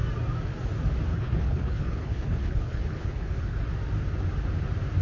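Wind buffeting the handheld camera's microphone: a steady, fluttering low rumble.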